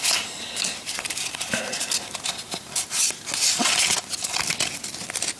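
Foil booster-pack wrapper of Pokémon trading cards crinkling and tearing as it is handled and opened, a run of irregular crackles and ticks.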